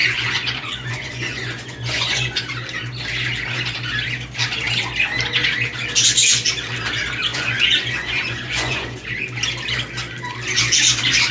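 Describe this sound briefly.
Budgerigars chattering and warbling nonstop, with frequent sharp squawks and clicks cutting through: budgie breeding chatter of the kind used to bring males into mating condition. A steady low hum runs underneath.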